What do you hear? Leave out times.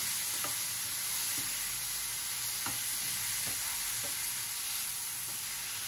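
Beef, onions and tomatoes sizzling in a frying pan as a wooden spatula stirs them, with a steady hiss.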